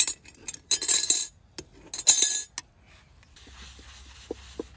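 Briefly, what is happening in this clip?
Small cast-iron Dutch oven and its lid clinking and scraping as they are handled with leather gloves.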